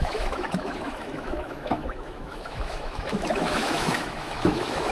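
Choppy waves slapping and splashing against the stern of a small fishing boat, with wind buffeting the microphone. The splashing grows louder near the end as water sprays up over the back of the boat.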